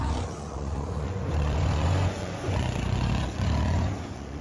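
Diesel tractor engine revving, its low note surging and dropping back several times.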